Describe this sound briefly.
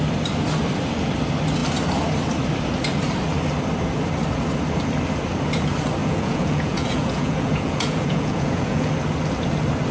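Chicken gravy simmering in a large aluminium pot over a gas burner, a steady bubbling hiss, with a metal spatula clinking against the pot now and then as it is stirred.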